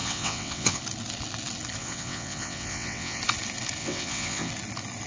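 Trout fillets frying in a hot cast-iron skillet, a steady sizzle, with a few sharp clicks of a metal spatula against the pan as the fillets are flipped; the loudest click comes about half a second in.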